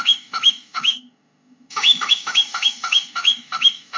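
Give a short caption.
Marmot alarm calls: three rapid runs of short, high whistles that slide downward, about nine or ten calls in each run.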